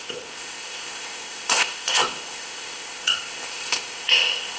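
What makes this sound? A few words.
kitchen tap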